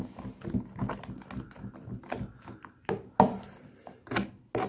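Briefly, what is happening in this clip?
Metal spoon beating thick semolina batter in a bowl: a quick, irregular run of clicks and taps as the spoon strikes the bowl.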